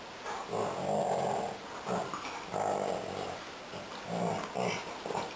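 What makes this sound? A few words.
dog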